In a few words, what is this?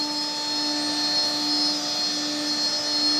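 CNC router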